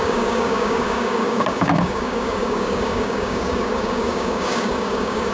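Honeybees buzzing steadily at an open hive, a dense droning hum, with a few short knocks, the loudest about one and a half seconds in and another near the end.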